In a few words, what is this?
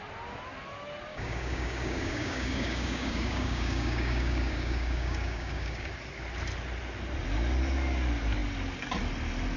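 car engine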